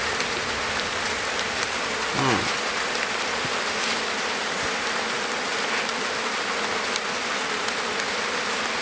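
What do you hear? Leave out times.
A colony of honeybees buzzing steadily around their exposed honeycomb.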